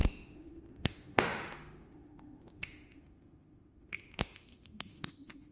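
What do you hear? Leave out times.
Thin plastic wrapper of a strawberry-shaped soft candy being torn open and peeled off: a string of sharp clicks and short crinkles, in two clusters with a pause between.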